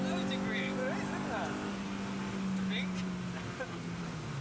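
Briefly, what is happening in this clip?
Renault Clio's engine heard from inside the cabin, running steadily on the track.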